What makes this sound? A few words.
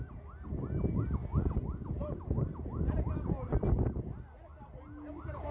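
siren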